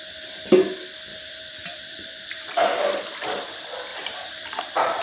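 A metal ladle stirring thin chicken curry gravy in an iron kadai: irregular liquid sloshing with a few short clinks against the pan.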